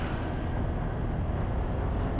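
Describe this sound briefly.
Engine of the vehicle carrying the camera, running steadily along a paved road under a constant rush of road noise.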